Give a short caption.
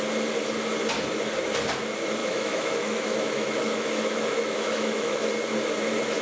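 Steady hum of a household appliance motor running.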